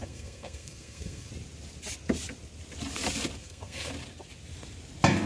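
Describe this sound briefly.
Chickens clucking.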